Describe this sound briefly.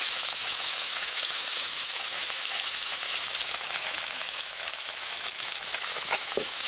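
Small stream fish frying in hot oil in a steel wok.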